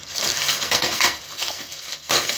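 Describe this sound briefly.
Pruning shears cutting through a green mango branch: a crunching noise broken by several sharp snaps.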